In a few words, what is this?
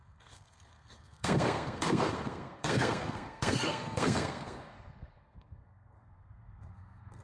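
pistol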